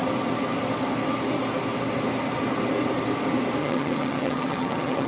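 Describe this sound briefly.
Horizontal boring mill running, its boring bar taking a light cut of about five thousandths a side through the weld-repaired pin bore of a Caterpillar 950 Z-link. A steady machine noise with a constant whine.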